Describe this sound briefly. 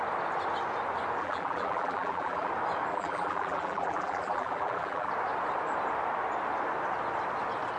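Steady, even rushing background noise with no clear source.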